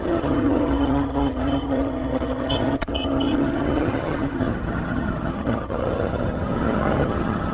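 KTM Duke 200's single-cylinder engine running at a steady cruise, its revs easing down slightly about halfway through. There is one sharp click a little after three seconds.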